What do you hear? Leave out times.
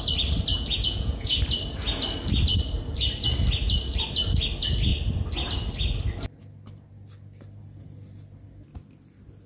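Birds chirping in a fast, steady series.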